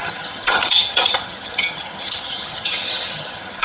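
Glass pot lids with steel rims knocking and clinking against a stainless-steel lid rack as they are set into it: a handful of separate clinks, the loudest near the end.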